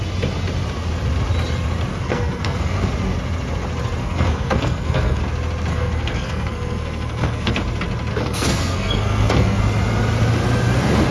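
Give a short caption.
Front-loading garbage truck's diesel engine running, with a whine that rises and falls, repeated clanks and knocks of the carry can and forks at work, and several short air hisses.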